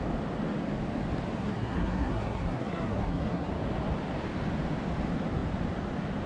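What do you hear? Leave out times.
Steady wash of ocean surf on a beach, with wind noise on the microphone.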